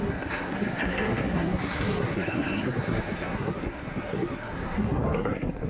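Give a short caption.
Low, steady rumble of heavy diesel machinery working a landfill, mixed with wind buffeting the microphone.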